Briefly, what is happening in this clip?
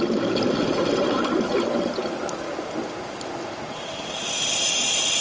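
A scuba diver breathing through a regulator, heard underwater.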